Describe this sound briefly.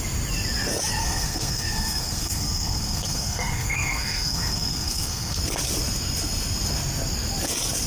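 Steady high-pitched insect drone.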